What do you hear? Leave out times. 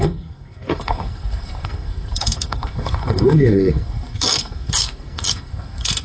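Hand tightening of the cylinder bolts on a small two-stroke RC engine with a hex key, metal tool clicking.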